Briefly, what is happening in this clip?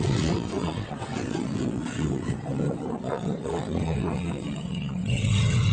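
Porsche 991.1 Carrera 4S flat-six breathing through a catless Fi valvetronic exhaust.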